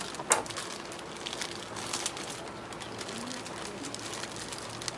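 Plastic instant-ramen packets crinkling as they are slit open with a knife and handled, with a few short sharp crackles, the loudest about half a second in.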